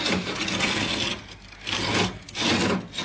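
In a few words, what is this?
freezer frost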